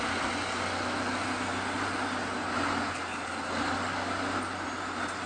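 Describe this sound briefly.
A Plasser Unimat split-head track tamping machine running steadily: a loud, constant machine noise over a low hum.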